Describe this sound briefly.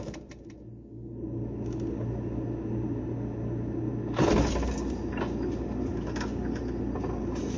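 Knocks and rattles of bottles and the door shelves of an open refrigerator being handled, over a steady low hum.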